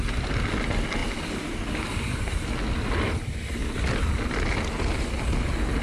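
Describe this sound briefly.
Wind rushing over the microphone of a mountain bike descending a dirt flow trail at speed, with the tyres rolling on hardpacked dirt underneath. Brief clicks and knocks from the bike are scattered through it.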